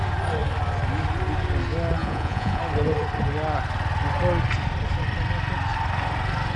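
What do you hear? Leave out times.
Boda boda motorcycle taxi on the move: engine running under heavy wind rumble on the microphone.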